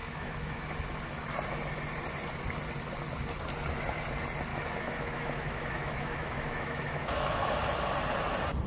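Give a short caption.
Chicken pieces deep-frying in a pot of hot oil.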